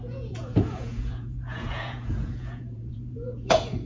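A plastic practice golf ball tossed at a plastic cup on carpet: a sharp light knock about a second in, then a louder sharp knock near the end as the ball strikes the cup and tips it over.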